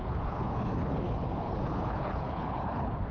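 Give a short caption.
Heavy motorway traffic rushing past steadily.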